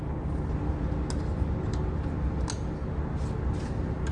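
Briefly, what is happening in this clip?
Plastic engine-bay connectors and hose fittings being handled and snapped back into place: scattered sharp plastic clicks.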